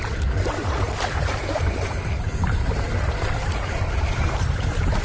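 Wind rumbling on the microphone, with a steady wash of wind-driven water.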